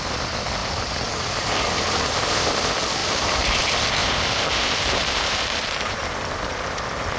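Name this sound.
chime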